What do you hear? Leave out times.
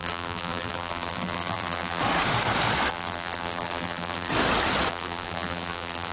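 Steady rushing of running water, an even noise with no pauses or change in level.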